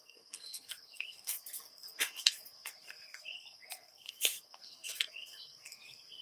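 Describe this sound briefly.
Outdoor ambience: a steady, high-pitched insect drone with scattered bird chirps. A few sharp clicks and knocks cut through.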